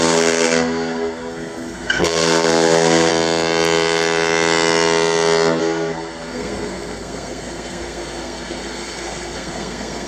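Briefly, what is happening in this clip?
Ship's horn of the CSL Assiniboine, a Great Lakes self-unloading bulk freighter, sounding three long blasts of one deep, steady note rich in overtones.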